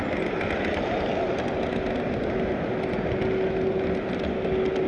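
Model train running along a layout, heard from a car riding in the train: a steady rumble of wheels on the rails with a steady motor hum.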